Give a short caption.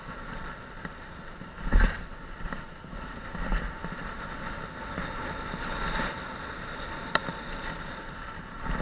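Mountain bike ridden fast down a dirt forest trail, heard from a helmet-mounted camera: a rushing noise with rattles and knocks as it hits bumps.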